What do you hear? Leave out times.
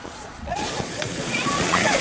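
Children's short calls and laughter over the hiss of sleds scraping down packed snow.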